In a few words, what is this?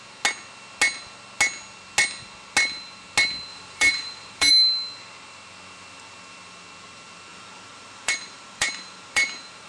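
hammer on anvil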